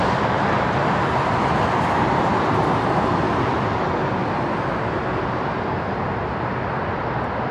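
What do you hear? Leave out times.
Emirates Airbus A380-800's four jet engines at taxi power as the aircraft rolls slowly past.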